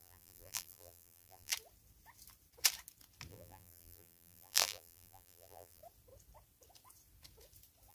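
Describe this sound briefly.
Natal spurfowl pecking seed from a plastic bottle feeder.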